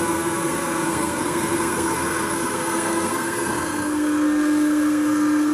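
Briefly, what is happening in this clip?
CNC router spindle running steadily as its bit carves a 3D relief into Precision Board Plus high-density urethane foam. It makes a steady tone over a rushing noise.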